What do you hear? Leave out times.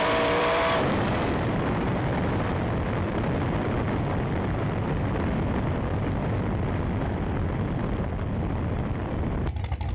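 Drag race car's engine idling.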